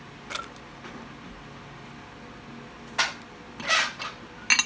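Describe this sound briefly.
Ingredients being put into a blender jar by hand.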